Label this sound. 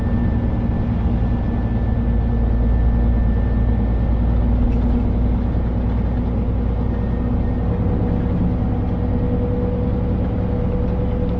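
truck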